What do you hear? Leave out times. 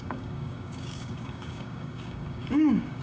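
Biting into and chewing a crispy fried oyster.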